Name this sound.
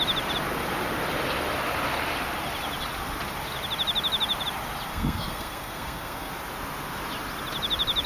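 insect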